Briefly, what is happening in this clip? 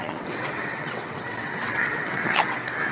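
Birds calling.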